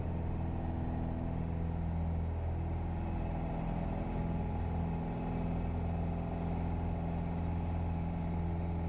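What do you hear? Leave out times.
Light aircraft's engine and propeller at full takeoff power, heard from inside the cockpit.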